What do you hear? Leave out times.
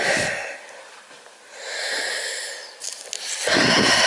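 A person's breathing close to the microphone: three breathy, hissing breaths.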